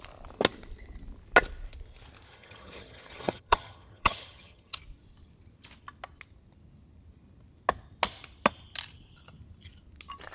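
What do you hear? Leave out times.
Small axe splitting firewood on a wooden chopping block into smaller pieces for a wood stove.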